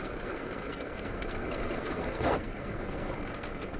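Motorcycle engine running as the bike is ridden slowly, heard as a dense steady rumble. A short sharp noise cuts in about two and a half seconds in.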